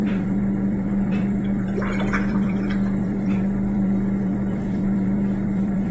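A steady low hum, under faint light scratchy sounds of a watercolour brush being worked, with a brief cluster of them about one and a half seconds in.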